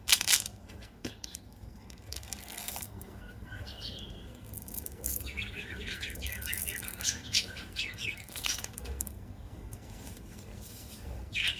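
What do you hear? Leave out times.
Plastic and foil candy wrappers crinkling and rustling as chocolate bars are handled and unwrapped, in irregular crackles with a few sharper tearing snaps.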